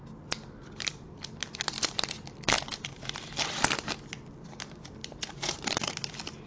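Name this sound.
plastic wrapper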